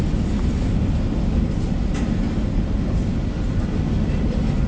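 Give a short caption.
Freight train cars rolling past at a grade crossing.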